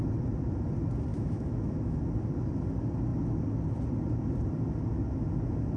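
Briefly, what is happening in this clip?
Steady cabin noise of a Boeing 737 MAX 9 in descent, heard from a seat by the wing: the drone of its CFM LEAP-1B engines mixed with air rushing past the fuselage.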